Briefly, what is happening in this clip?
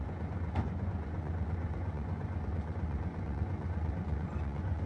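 Dump truck engine running steadily, a low even sound that holds throughout.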